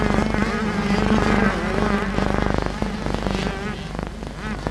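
Several 100cc two-stroke motocross bikes racing. Their engines make an overlapping buzzing whine that rises and falls in pitch as the riders open and close the throttle.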